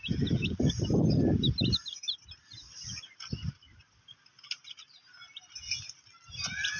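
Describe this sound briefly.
A flock of baby chicks peeping continuously in quick, high, short notes. Several short bursts of low noise cut in.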